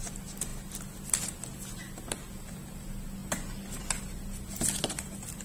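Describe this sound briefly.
Small irregular clicks and taps of fingers handling a laptop's battery cable plug and pressing it back into its connector on the motherboard.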